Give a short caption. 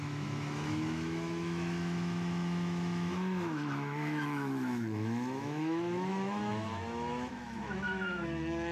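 Peugeot 106 hillclimb race car engine revved hard and repeatedly while stationary, the pitch sweeping up and down in quick blips.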